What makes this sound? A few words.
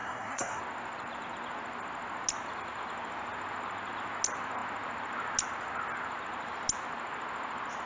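bird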